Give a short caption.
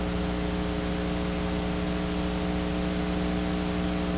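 Steady electrical mains hum with a stack of higher overtones over an even hiss; no game or crowd sound comes through.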